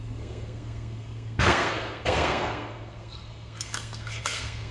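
FX Crown MK2 .22 PCP air rifle shooting: a sharp shot about one and a half seconds in, with a second loud report about two-thirds of a second later. A few lighter clicks of the rifle's action come near the end.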